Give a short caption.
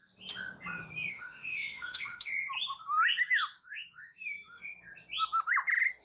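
White-rumped shama (murai batu) singing: a rapid string of varied whistled, chattering and squawking phrases, each broken off by short pauses.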